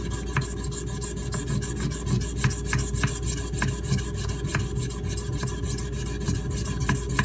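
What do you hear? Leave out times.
CPM 3V steel knife blade being stroked repeatedly across a wet Shapton Pro water stone, a continuous scraping rasp made of many quick strokes.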